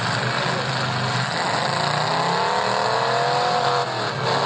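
Demolition derby car engines running hard under a steady wash of noise. One engine revs up, rising in pitch from about one and a half seconds in, then drops back down near the four-second mark.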